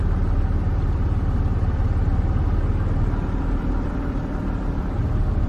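Game-drive vehicle's engine idling steadily, its sound mostly low-pitched and evenly pulsed.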